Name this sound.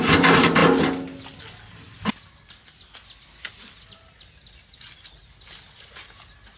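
wheelbarrow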